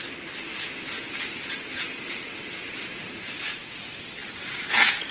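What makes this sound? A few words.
brush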